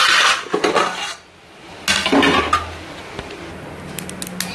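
Dishes clattering as a plate and kitchenware are handled: a loud clatter with a few clinks after it, a second clatter about two seconds later, then a few light clinks near the end.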